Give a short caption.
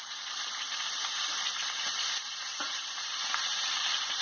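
A whole chicken sizzling steadily in hot oil in a frying pan, being fried golden.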